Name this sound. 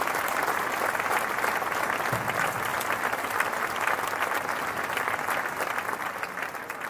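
applause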